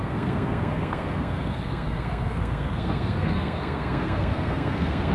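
Steady outdoor wind noise and low rumble, with a few faint high chirps midway; near the end the sound of the approaching EF210 electric locomotive and its train begins to rise.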